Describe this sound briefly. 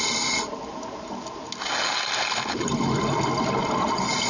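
Scuba diver breathing through a regulator underwater.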